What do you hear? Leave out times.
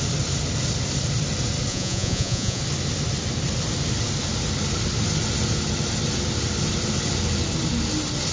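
Coffee roasting machine running steadily with a beans batch inside: a motor-and-fan hum with a low steady whine under a hiss.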